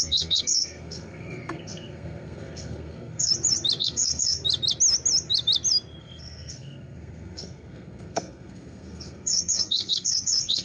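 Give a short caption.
Cinereous tit singing continually.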